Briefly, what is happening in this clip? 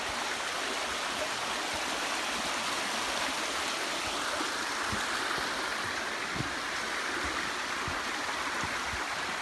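Rocky creek running steadily over stones and small riffles.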